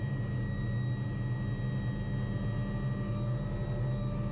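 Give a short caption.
Helicopter running.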